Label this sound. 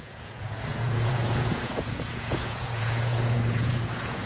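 turboprop airplane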